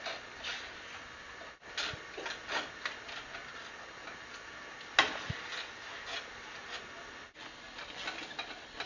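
Spatula scraping and tapping against a nonstick pan while stirring a thick paneer, milk-powder and milk mixture, with irregular soft clicks and one sharper knock about five seconds in.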